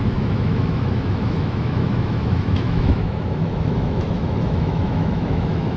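Furnace blower running steadily, moving air with a rushing sound over a low motor hum.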